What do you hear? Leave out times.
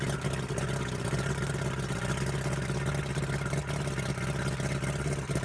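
Mercury 125 two-stroke outboard motor running steadily at an even pitch.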